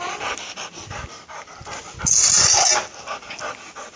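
Large black dog panting quickly close to the microphone, with one loud rushing burst of noise about two seconds in.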